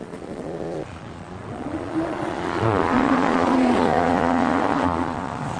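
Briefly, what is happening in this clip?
BMW M340i's B58 turbocharged inline-six revving hard through a Fi Exhaust valvetronic catback with the exhaust valves open: a string of loud free-revving blips, each rising sharply and dropping back. Later comes a longer pull that levels off into a steady drone.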